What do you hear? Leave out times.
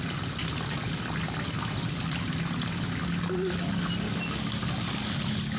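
Water trickling and pouring steadily into a koi pond, with a low steady hum underneath.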